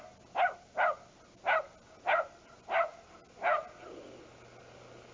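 Shetland sheepdog barking in a quick run of about eight sharp barks, roughly two a second, which stop a little past three and a half seconds in.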